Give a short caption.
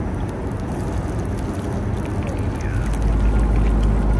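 Fish patties sizzling in peanut oil in a skillet on a camp stove.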